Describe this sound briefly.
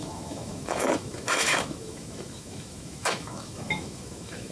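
A person slurping and chewing a mouthful of instant noodles.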